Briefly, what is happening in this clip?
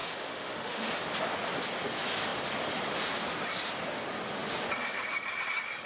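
Freight train of flat wagons loaded with long lengths of rail rolling past close by, its wheels clattering over the rail joints, with several brief high-pitched squeals.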